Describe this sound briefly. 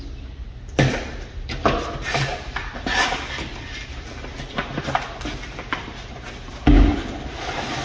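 A knife blade slitting packing tape on a cardboard box.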